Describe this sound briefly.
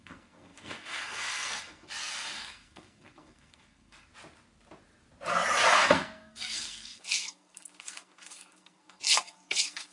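A large photo print being handled on a rotary paper trimmer. The paper slides and rubs against the trimmer in long strokes, with scattered clicks and taps.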